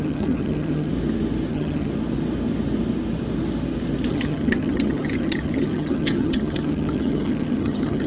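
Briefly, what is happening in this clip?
A steady rushing, rumbling noise.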